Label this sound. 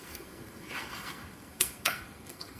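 binder clip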